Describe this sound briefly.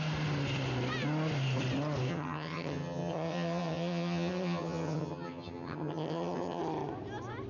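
Rally car engine revving hard on a gravel stage, its pitch climbing and dropping again and again as the driver works through the gears and lifts for the bends.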